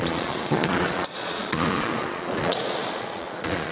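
Basketball shoes squeaking on a hardwood court as players run, many short high-pitched chirps from about half a second in, with the ball bouncing and footfalls knocking in between.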